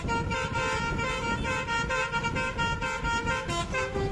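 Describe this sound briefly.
Basuri telolet bus horn playing a tune: loud held horn notes that step up and down in pitch with short breaks between phrases, over a steady low rumble.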